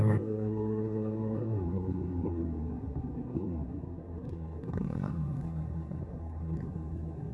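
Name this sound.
motorcycle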